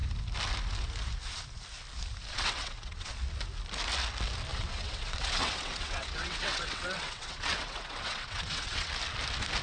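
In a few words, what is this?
wind and campfire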